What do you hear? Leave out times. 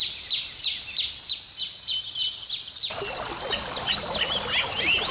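Layered nature ambience.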